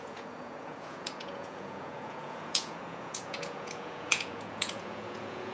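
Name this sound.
ratchet wrench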